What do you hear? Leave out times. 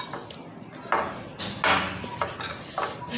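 Metal forks and spoons clinking and scraping against glass bowls in irregular light taps, as noodles are stirred and eaten.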